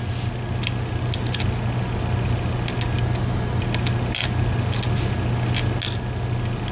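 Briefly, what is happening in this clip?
Small metal Medeco lock pins and tweezers clicking and tapping on a plastic pin tray as the pins are handled, in scattered irregular ticks over a steady low hum.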